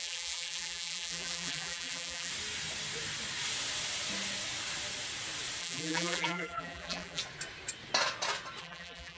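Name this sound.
frying pan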